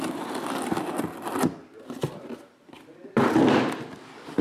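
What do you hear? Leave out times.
Cardboard case of trading-card boxes being torn open.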